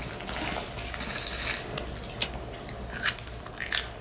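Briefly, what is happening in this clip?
Small dogs, a poodle and a Maltese, chewing hand-fed treats: irregular clusters of crisp crunches and bites.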